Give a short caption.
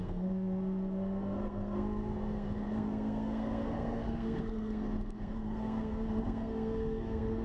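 Honda Integra Type R DC2's 1.8-litre four-cylinder VTEC engine, heard from inside the cabin, pulling hard with the revs climbing high.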